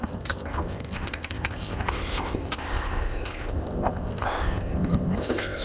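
Close-up eating sounds: wet chewing and slurping of shrimp seaweed soup and spicy kimchi, with many small mouth clicks and smacks, over a steady low hum.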